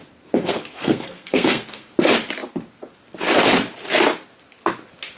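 Cardboard packaging rustling and scuffing in a string of about seven short, noisy bursts, as the mower's shipping box and the cardboard underfoot are handled and stepped on.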